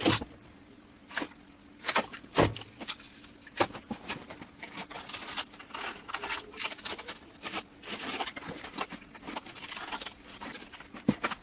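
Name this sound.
plastic tarp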